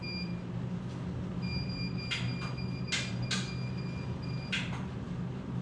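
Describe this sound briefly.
Treadmill running with a steady motor hum while its console beeps as it is set to stage three of the Bruce protocol, 3.4 mph at a 14% grade.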